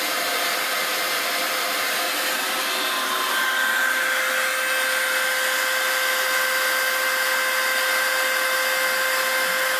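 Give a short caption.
A router spindle running steadily on a home-built CNC machine as it cuts foam, together with a shop vac drawing the dust off through a hose.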